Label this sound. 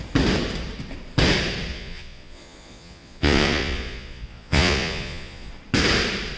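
thump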